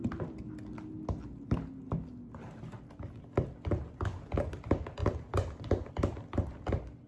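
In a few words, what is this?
spoon and bowl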